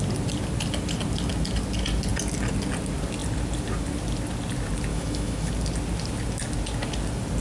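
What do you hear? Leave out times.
Puppy chewing on a chicken drumstick: faint, irregular small cracks and clicks of teeth on meat and bone.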